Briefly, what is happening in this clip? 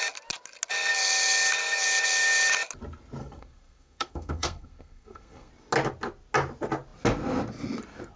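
Bench pillar drill running and boring holes through small steel angle brackets held in a drill-press vice.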